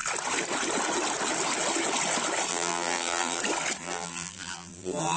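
Water sloshing and splashing in a tub as a hand swishes a plastic toy around in it. The sound dies away about four seconds in.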